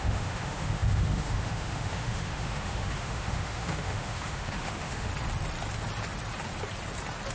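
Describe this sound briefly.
Light rain falling steadily, an even patter of drops.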